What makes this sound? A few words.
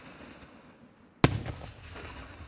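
fireworks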